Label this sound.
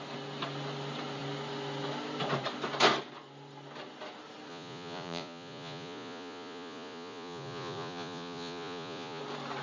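excavator engine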